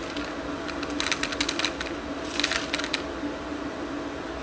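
Dried corn kernels poured into a grain scale's pan, rattling in two short clattering spills about one and a half seconds in and about two and a half seconds in, with a few more near the end, over a steady low hum.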